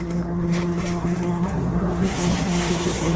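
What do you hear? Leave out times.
Taiwan Railways Puyuma Express tilting electric train running, heard from inside the carriage: a steady low electrical hum over wheel and rail rumble.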